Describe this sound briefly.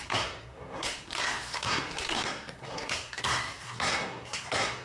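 Handboard being flipped with the fingers and landed onto a small rail and the countertop: a quick, irregular run of sharp clacks and taps, with short scraping grinds and slides between them, as kickflips and switch flips go into grinds back to back.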